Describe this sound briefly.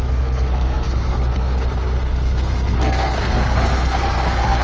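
Semi truck's engine droning steadily under tyre and road noise, heard from inside the cab while cruising on the highway.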